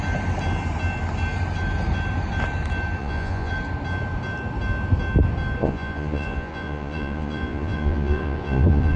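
Railroad crossing bell ringing steadily as the gates lower, over the low rumble of EMD GP38-2 diesel locomotives. A few heavy thumps come about halfway through and again near the end.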